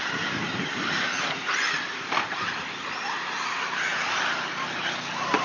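1/8-scale electric RC buggies racing on a dirt track, their electric motors whining high and rising and falling as they accelerate and brake. The whine is briefly louder right at the beginning and again just at the end.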